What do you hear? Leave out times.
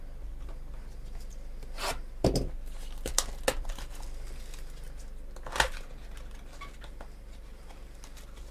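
Cellophane wrap being torn off a cardboard trading-card hobby box and the box being handled and opened.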